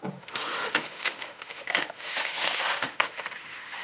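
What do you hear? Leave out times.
Cardboard box inserts and a plastic bag rustling, crinkling and scraping in irregular bursts as they are handled and pulled apart.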